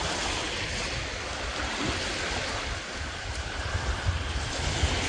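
Small sea waves washing gently onto a sandy shore in a steady surf hiss, with wind rumbling on the microphone.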